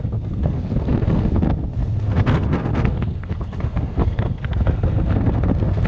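Storm-force wind gusts of around 60 knots buffeting an anchored sailboat and the microphone: a heavy, continuous rumble that surges and eases, with a dense crackle of sharp hits on top.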